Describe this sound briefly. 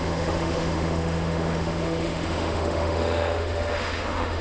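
Helicopter hovering low.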